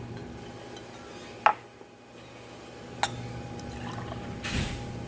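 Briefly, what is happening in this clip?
A clear solution is poured from one glass beaker into another to mix the two solutions.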